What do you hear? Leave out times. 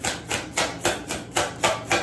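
A deck of tarot cards being shuffled by hand.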